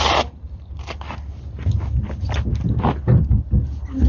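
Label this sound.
velcro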